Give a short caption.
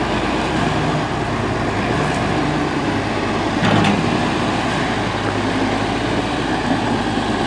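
John Deere 4320 tractor's diesel engine running steadily.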